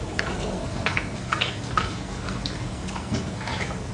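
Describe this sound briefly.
Dalmatian chewing and tearing at a large chunk of raw meat.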